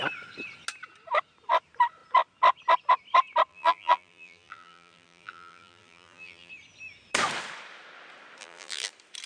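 A run of about a dozen evenly spaced turkey yelps, then a single loud shotgun blast about seven and a half seconds in that rings out and fades, followed by a few sharp clicks. Songbirds sing faintly throughout.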